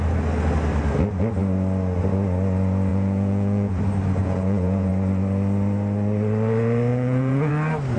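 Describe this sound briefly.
Yamaha XJ6 motorcycle's inline-four with an aftermarket Power exhaust, heard from the rider's seat while riding.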